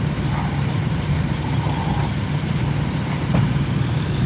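Fire engine running steadily, its pump supplying the hose lines at a working fire: a low, even drone. There is a faint knock about three and a half seconds in.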